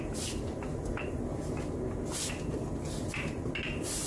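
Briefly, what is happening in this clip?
Wooden rolling pin rolling out dough on parchment paper: soft rustling of the paper with a few light clicks and knocks scattered through.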